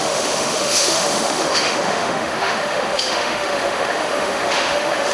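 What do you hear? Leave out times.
Forge-floor machinery runs with a steady drone and hum while hot steel is struck and handled, giving repeated sharp metallic strikes and clanks.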